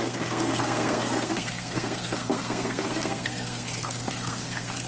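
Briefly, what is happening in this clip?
Water trickling and dripping in a planted paludarium, with many small scattered drips over a steady low hum.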